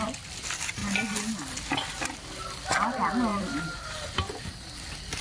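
Clear plastic bags and foam takeaway boxes crinkling and rustling in a dense, irregular crackle as rice vermicelli is pulled out and packed by hand.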